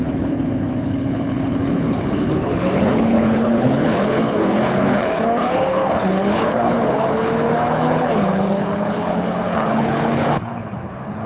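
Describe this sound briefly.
Drag-race cars, among them a supercharged Jeep Grand Cherokee Trackhawk and a McLaren, accelerating hard at full throttle. The engine notes climb in pitch and drop back at each gear change, again and again, with abrupt cuts from one run to the next.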